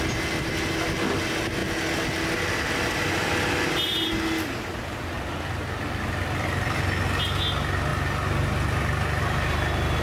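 Electric mixer-grinder running steadily as it blends a drink in its jar, switching off about halfway through. A steady low hum and background noise carry on after it stops.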